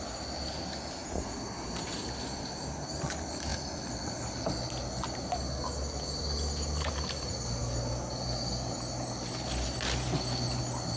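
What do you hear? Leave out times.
Insects trilling steadily in a high, even tone, with scattered faint clicks and taps.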